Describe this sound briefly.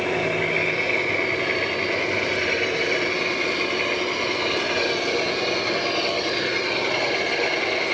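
Radio-controlled model trucks running with a steady mechanical hum that changes at two cuts.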